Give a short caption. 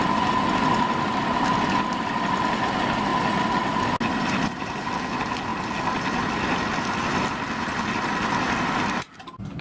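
Milling machine running steadily with a high whine while drilling an angled passageway into a pump casting.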